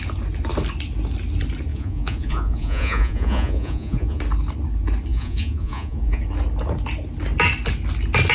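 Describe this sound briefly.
Irregular light clicks and knocks of kitchen work, over a low steady hum.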